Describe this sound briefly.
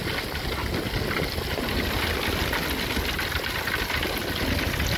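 Whole white bass deep-frying in oil in a foil pan, a steady sizzle with fine crackling.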